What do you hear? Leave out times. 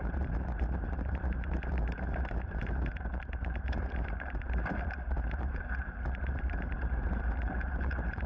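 Mountain bike ride noise on a dirt trail: a steady low rumble of wind and vibration with a continuous whir and frequent small rattles and clicks from the bike over the ground.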